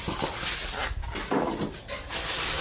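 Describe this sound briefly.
Plastic bag crinkling and rustling in quick irregular bursts as it is pulled off a small kitchen appliance.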